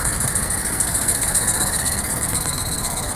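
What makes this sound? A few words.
bird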